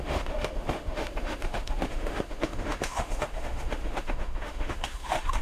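Close-up chewing of a buckwheat snowflake crisp, a rapid, irregular run of small crunches and mouth clicks.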